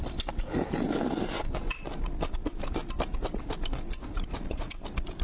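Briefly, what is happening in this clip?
Close-miked eating sounds from a bowl of spicy soup with tofu and noodles: steady wet chewing and mouth clicks.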